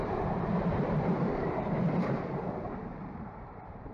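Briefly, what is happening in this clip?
Class 749 diesel locomotive hauling a passenger train past.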